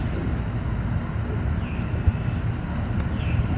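Crickets trilling steadily in a high, unbroken chorus over a low steady rumble on the microphone, with a brief bump about two seconds in.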